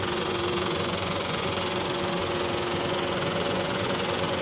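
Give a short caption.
60-watt MOPA fiber laser engraving stainless steel.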